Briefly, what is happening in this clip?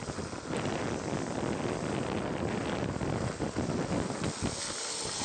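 Steady rush of wind on the microphone and road noise of the camera's vehicle and a longboard's wheels rolling on wet asphalt.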